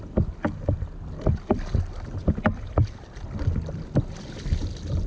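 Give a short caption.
Water splashing and sloshing at the side of a kayak as a freshly bled halibut is held and dipped over the side.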